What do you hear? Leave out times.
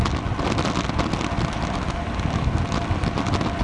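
Wind rushing over the microphone of a camera riding along with a road bike at about 37 km/h, with road rumble and a constant crackle of small knocks and clicks.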